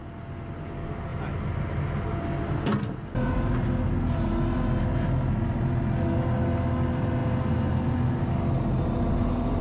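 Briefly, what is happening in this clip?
ASV RT-40 compact track loader's diesel engine running steadily.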